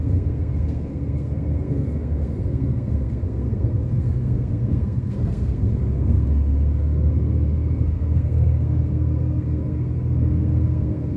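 A city bus in motion, heard from inside the cabin: a steady low rumble of engine and road noise.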